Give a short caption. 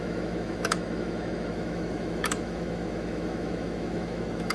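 Keys of an IBM 5110 computer keyboard being typed in scattered clicks and short runs, over the machine's steady running hum.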